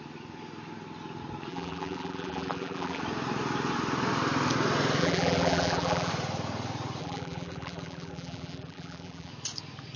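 A motor vehicle passing along the road, its engine sound swelling to a peak about five and a half seconds in and then fading away. A single sharp click about nine and a half seconds in.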